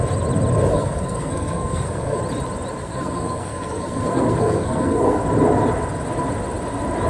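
Outdoor ambience: an uneven low rumble and rustle that swells and fades, under a steady high-pitched drone and a few faint high chirps.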